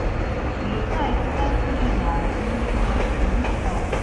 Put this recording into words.
Départs et arrivées des trains, voyageurs annonces... Intérieur et extérieur de la gare